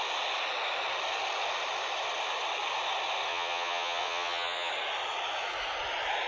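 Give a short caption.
FM receiver static from a Kenwood TH-D72A handheld radio with its squelch open on the SO-50 satellite downlink: a steady hiss.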